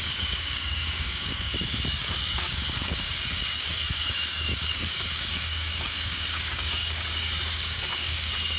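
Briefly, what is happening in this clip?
Electric drill with a paddle mixer running steadily, churning thick SikaTop 123 Plus repair mortar in a plastic bucket, with a steady motor whine. The mortar is nearly at the stiff, cookie-dough consistency wanted, the final stage of mixing.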